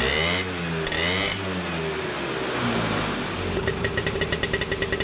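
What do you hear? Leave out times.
Vintage snowmobile's JLO single-cylinder two-stroke engine being pull-started.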